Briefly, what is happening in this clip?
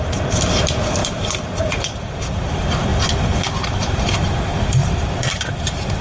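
Paper wrapper of a stick of butter being peeled back and handled, giving scattered small crinkles and clicks.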